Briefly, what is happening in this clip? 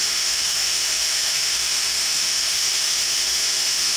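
Pork steak sizzling and simmering in its sauce in a steel wok: a steady hiss.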